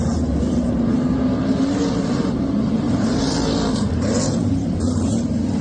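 Several BriSCA F1 stock cars' V8 engines racing past close by, their overlapping engine notes rising and falling as the cars go by.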